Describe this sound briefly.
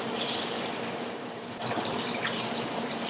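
Beef tri-tip sizzling as it is seared on hot grill grates over a red oak fire.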